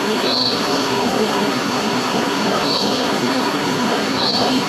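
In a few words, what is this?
animal call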